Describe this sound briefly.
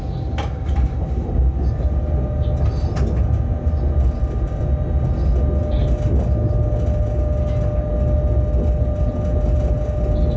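Bombardier Traxx BR 186 electric locomotive running with a freight train, heard from inside the cab: a steady low rumble of wheels on rail under a steady electric whine, with a few sharp clicks.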